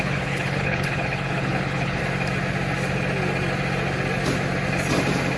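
Engine idling at the scene: a steady low drone that does not change.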